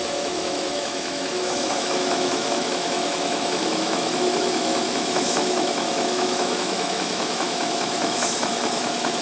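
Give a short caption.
A belt grinder running while an ash knife handle is sanded against the moving abrasive belt: a steady machine tone under the hiss of wood rubbing on the belt.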